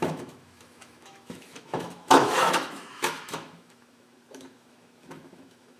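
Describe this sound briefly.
Knocks and clanks of tools and a small engine block being handled on a metal shop cart.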